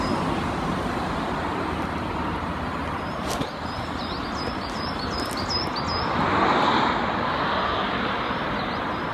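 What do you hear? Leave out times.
Steady road traffic noise, swelling now and then as vehicles pass.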